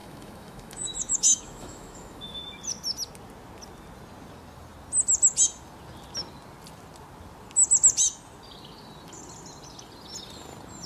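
A small songbird calling: three short bursts of rapid, high, falling notes, each about half a second long and a few seconds apart, with a few softer chirps between them over a faint outdoor hiss.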